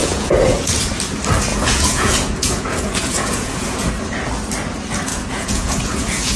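Two dogs playing tug-of-war with a rope toy: one dog gives a single short, loud bark about half a second in. Scuffling and claws clicking on a hard floor follow.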